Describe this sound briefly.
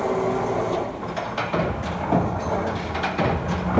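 Mechanical CNC turret punch press punching 1.2 mm stainless steel sheet: a steady low hum from the flywheel drive.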